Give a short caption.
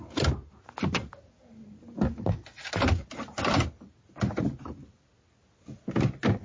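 Plastic dashboard trim, the instrument-cluster hood of a Toyota Vios, being handled and pressed back into its clips: clusters of short knocks and clicks with brief pauses between them.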